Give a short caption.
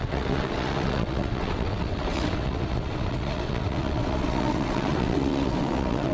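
London Underground C69 stock train running past along the platform and moving away, a steady rumble of wheels on rails.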